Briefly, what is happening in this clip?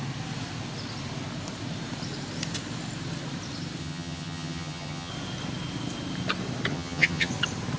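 Steady low outdoor rumble.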